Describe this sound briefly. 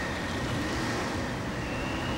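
Cyclone storm wind blowing in a steady heavy rush.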